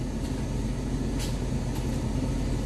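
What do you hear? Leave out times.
Car engine idling, a steady low hum inside the cabin, with a radio playing low and a few light clicks.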